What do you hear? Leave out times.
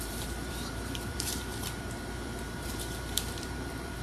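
Plastic cheese package crinkling and rustling as it is cut open with a knife.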